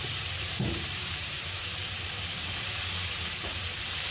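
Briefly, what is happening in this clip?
Squash and long string beans sizzling steadily as they stir-fry in a nonstick frying pan over a gas flame, stirred with a silicone spatula.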